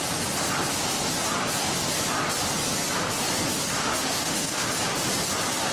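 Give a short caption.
Staple-making machinery running, a loud steady hissing noise with faint irregular knocks.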